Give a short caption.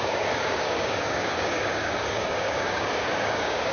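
Freight train passing on the rails.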